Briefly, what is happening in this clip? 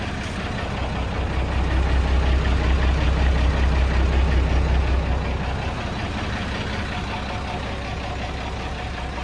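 Six-cylinder diesel engine of a 1971 Chevrolet C60 truck running steadily.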